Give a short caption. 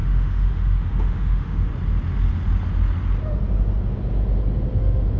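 Low, steady rumble of diesel semi trucks running in a truck yard.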